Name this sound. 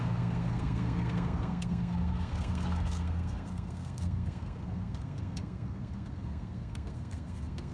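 vehicle engine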